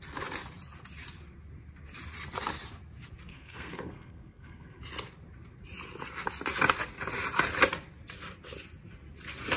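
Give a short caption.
Sheets of paint-coated paper being handled.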